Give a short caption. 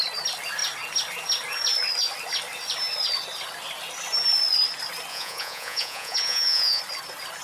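Female oriental magpie-robin calling.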